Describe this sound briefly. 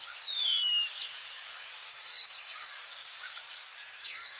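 Nature ambience of birds and insects: a fast, steady, high-pitched insect trill runs throughout.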